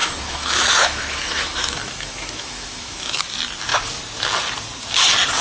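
Nylon webbing strap rasping as it is pulled and adjusted through its buckle: a few short zip-like swishes, the strongest about a second in and near the end.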